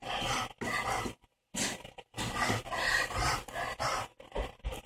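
A dog panting in quick rhythmic breaths, about two a second.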